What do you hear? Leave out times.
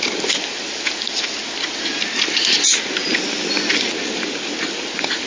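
Horse cantering on grass: soft, irregular clicks from hooves and tack.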